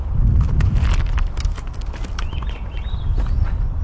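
Footsteps on loose river cobbles, the stones clacking and crunching underfoot in quick irregular clicks, thickest in the first second and a half.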